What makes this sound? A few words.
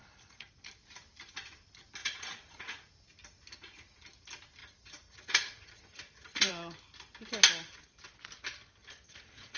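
floor jack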